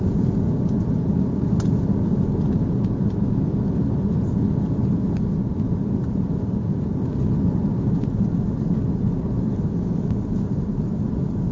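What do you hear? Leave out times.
Steady low rumble of an Airbus A330-300's jet engines and airframe heard inside the passenger cabin as the airliner rolls out for takeoff.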